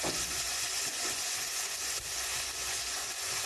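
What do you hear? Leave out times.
Green seasoning paste sizzling in a little hot oil in a nonstick frying pan, a steady hiss as the paste starts to fry.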